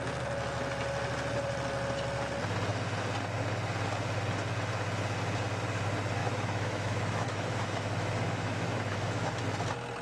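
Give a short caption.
Tractor engine running steadily at a low, even speed, with a steady low hum.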